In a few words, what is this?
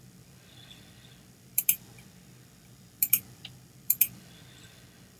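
computer mouse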